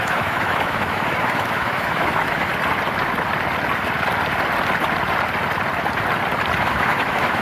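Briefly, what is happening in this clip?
Hundreds of catfish thrashing and splashing at a pond's surface in a feeding frenzy over pellet feed, a steady, dense splashing of water.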